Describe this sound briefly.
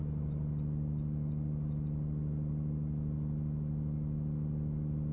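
Straight-piped Cummins diesel of a Peterbilt 379 semi truck cruising at steady highway speed, heard from the cab: a deep, even exhaust drone holding one pitch.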